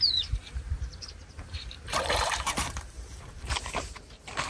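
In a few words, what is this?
bird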